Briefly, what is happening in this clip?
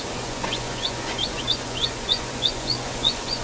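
Newly hatched chicks peeping.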